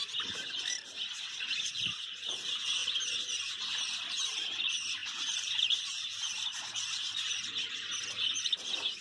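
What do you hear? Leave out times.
Many budgerigars chattering and chirping together in a steady, continuous chorus.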